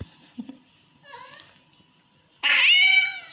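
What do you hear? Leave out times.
Long-haired domestic cat meowing.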